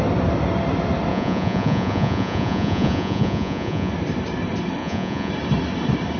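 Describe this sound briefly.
ÖBB passenger train with a class 1144 electric locomotive rolling slowly past: a steady rumble of wheels on rail, with sharp clicks as the wheels cross rail joints and points and a thin squeal from the wheels.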